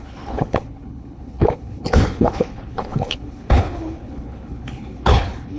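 Scattered light knocks and taps of things being picked up and set down on a kitchen counter, a large plastic drink cup among them, with a sharp click right at the start.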